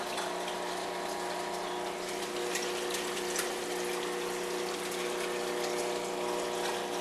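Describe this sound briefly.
Reef aquarium's water pump running: a steady electric hum over an even wash of moving water, with a few faint ticks.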